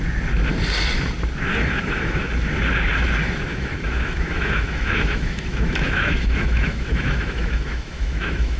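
Wind rumbling on a head-mounted camera's microphone during a ski run, with the repeated hiss and scrape of skis on snow swelling and fading about once a second.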